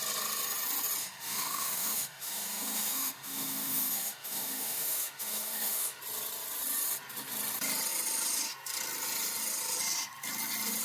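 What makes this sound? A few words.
wood lathe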